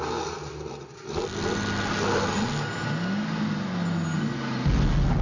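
Car engine revving, its pitch climbing and falling away. A heavy deep boom comes in about four and a half seconds in and the sound gets louder.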